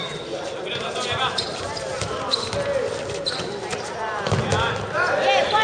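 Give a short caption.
Handball play on an outdoor concrete court.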